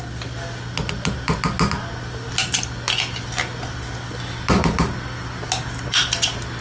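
A spoon clicking and tapping against the pan as thick tomato paste is scooped into the sauce: scattered light clicks, the loudest cluster about five seconds in, over a steady low hum.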